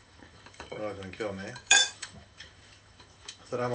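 Eating utensils clinking and scraping against bowls at a meal, with one sharp, bright clink about two seconds in.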